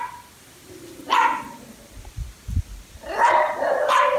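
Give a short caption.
Puppies barking in short, sharp yaps.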